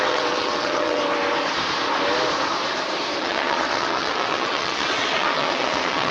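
Steam locomotive running at speed, heard from the moving train: a loud, steady rush of running noise. A chord of steady whistle notes cuts off about one and a half seconds in, followed by a short wavering whistle note.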